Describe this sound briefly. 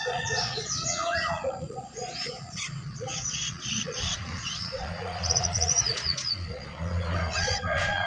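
Small wild songbirds (jongkangan) chirping and calling repeatedly around a caged bird.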